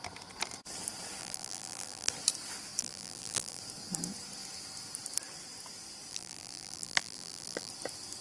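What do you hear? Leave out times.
Steady chirring of crickets.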